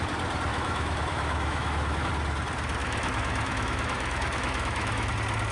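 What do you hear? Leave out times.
1958 Massey tractor engine idling steadily, with an even low firing beat throughout.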